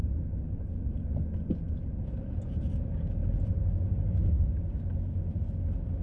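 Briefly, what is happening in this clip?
Steady low rumble of a car driving slowly, heard inside the cabin: engine and tyre noise, with a few faint clicks.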